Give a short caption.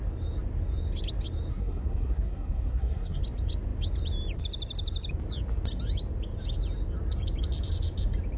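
European goldfinch singing in bouts of quick twittering, trilling notes with short pauses between phrases, over a steady low rumble.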